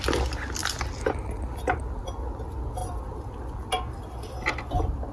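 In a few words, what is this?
footsteps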